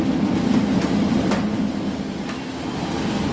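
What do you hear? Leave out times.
Belt-driven masala pulverizer (spice grinding mill) running steadily while grinding spice to powder, a loud, even hum with scattered sharp ticks.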